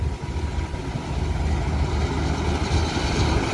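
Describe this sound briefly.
Diesel locomotive approaching and running past.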